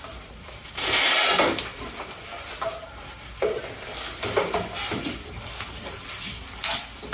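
Workshop handling sounds: one short scraping rustle about one and a half seconds in, then scattered light clicks and knocks as tools and clamps are handled.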